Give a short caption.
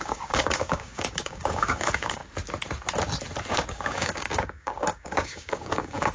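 Hands rummaging in a sequined fabric pouch, crinkling a shiny gold metallic wrapper against the sequins, with scattered sharp clicks and taps.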